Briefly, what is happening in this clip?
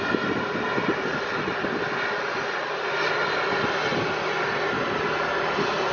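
Airbus A319 jet airliner's turbines whining steadily during pushback.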